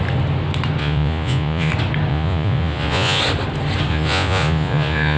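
Paper notebook being slid and handled on a tabletop: two short rustling scrapes, about three and about four and a half seconds in, among a few light taps, over a steady low hum.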